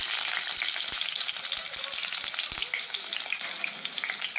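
Sliced onions dropped into hot oil in a stainless steel kadai, breaking out all at once into a dense sizzle full of small crackles as they start to deep-fry. A few low knocks sound through it.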